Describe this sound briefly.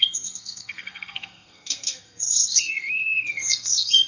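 Brown-chested jungle flycatcher singing in repeated short phrases of sharp, high, quick notes and trills, with brief pauses between phrases and a few sharp clicks among them.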